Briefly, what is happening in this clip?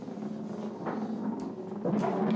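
Knocks and rattles of a tabletop foosball table as a cat paws at the ball and the players on the rods.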